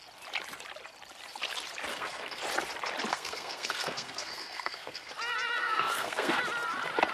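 Crocodile sloshing its head through shallow mud and water, a run of wet splashes and slaps. Over the last couple of seconds a series of short, high, repeated animal calls joins in.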